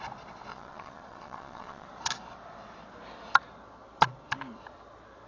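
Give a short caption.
Handling noise from a carried camera.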